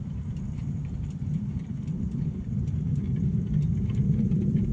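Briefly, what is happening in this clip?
7¼-inch gauge miniature train running along the track.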